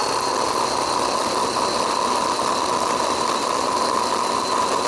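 Ryobi P546 18V brushed cordless chainsaw cutting through a small dead branch, its motor and chain running with a steady whine. The cut goes slowly, a sign of the saw's modest power.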